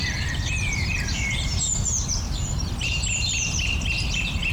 Friedhof Columbiadamm, Berlin, Deutschland - cemetery, spring ambience
cemetery, Friedhof Columbiadamm, Alter Garnisonsfriedhof, spring ambience, many bird live here.
(Sony PCM D50, DPA4060)
Berlin, Germany, 19 April 2019, 08:50